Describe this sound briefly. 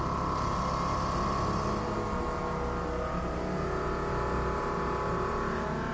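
CNC mill cutting titanium with a Kennametal Duo-Lock HARVI III insert end mill, making a steady, high cutting whine under the hiss of flood coolant spray.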